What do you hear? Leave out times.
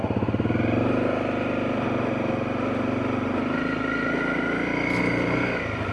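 Honda CRF250 Rally's single-cylinder engine running as the motorcycle rides slowly down a rocky dirt track.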